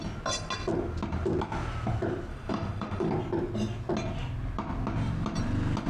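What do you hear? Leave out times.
A steel meat cleaver chopping mutton head pieces on a wooden chopping block.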